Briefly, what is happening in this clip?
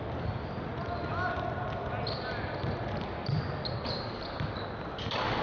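Basketballs bouncing on a hardwood gym floor, with sharp knocks now and then and players' calls and shouts echoing in the large hall.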